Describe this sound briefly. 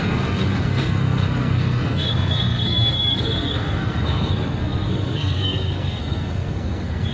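Loud, steady low rumble of heavy vehicle noise, with short high-pitched squeals several times.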